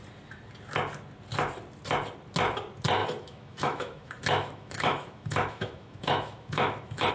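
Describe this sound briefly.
Kitchen knife chopping green peppers on a plastic cutting board.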